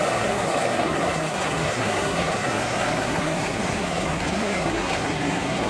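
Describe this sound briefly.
Black Hawk helicopter running on the ground with its twin turboshaft engines and rotors turning, a loud, steady turbine and rotor noise that stays constant throughout.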